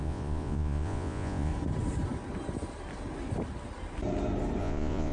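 Wind buffeting a phone microphone on an open ship deck, a low rumbling noise with a few soft knocks. About two-thirds of the way through, a steady hum of several tones sets in.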